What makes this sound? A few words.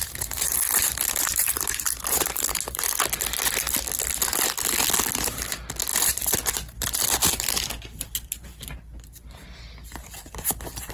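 foil wrapper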